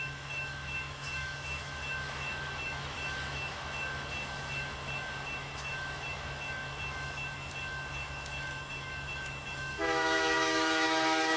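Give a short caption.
Railroad grade-crossing bell ringing steadily over the low rumble of an approaching Lake State Railway diesel freight.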